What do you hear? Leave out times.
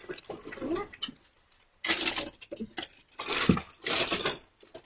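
Rustling and crinkling as a fabric baby carrier and packaged carriers are handled, in irregular bursts with short pauses.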